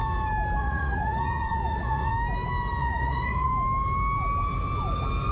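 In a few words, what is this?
fire truck siren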